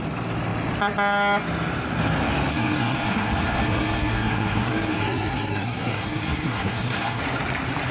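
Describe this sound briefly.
Diesel engines of concrete mixer trucks running as they drive by.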